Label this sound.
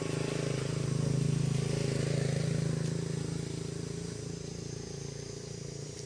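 engine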